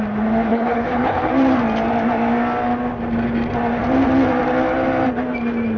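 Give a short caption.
Peugeot 106 F2/13 rally car at speed, heard from inside the cabin: the engine runs hard under a steady haze of road and tyre noise.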